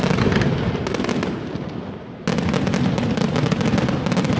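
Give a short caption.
Aerial fireworks display: a dense, continuous run of rapid shell bursts and crackling bangs.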